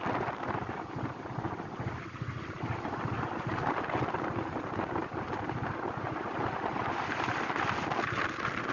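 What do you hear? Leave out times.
Wind buffeting the microphone over the steady low rumble of a fishing trawler under way, with the rush of choppy sea.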